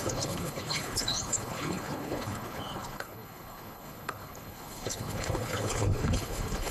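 Outdoor background noise with wind buffeting the microphone, broken by two sharp clicks about a second apart in the middle.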